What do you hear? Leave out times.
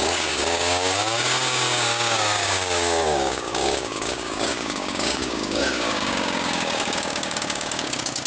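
Two-stroke petrol chainsaw running and being revved, its pitch swinging up and down several times.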